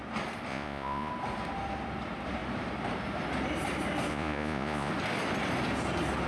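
High Speed Train (InterCity 125) arriving, its Class 43 diesel power car growing steadily louder as it approaches, with wheels clicking over the rail joints.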